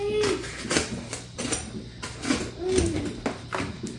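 A tape-wrapped cardboard box being cut and pried open: a run of short scrapes, crackles and rustles of tape and cardboard, and by the end a flap is pulled back.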